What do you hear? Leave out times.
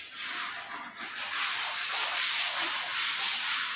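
Chalk rubbed back and forth on a chalkboard to shade in an area: a steady scratchy rasp of quick strokes.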